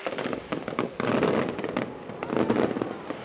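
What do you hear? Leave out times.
Fireworks display.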